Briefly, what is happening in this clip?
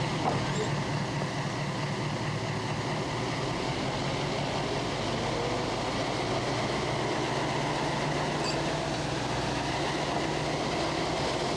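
Diesel shunting locomotive's engine running steadily, heard from on board as the locomotive moves slowly.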